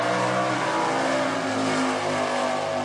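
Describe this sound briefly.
Stock Eliminator drag-race car engine running loud and continuous.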